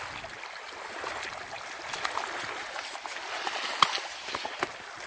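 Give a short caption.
Small waves washing on a sandy shore, a steady watery hiss, with a few sharp clicks scattered through.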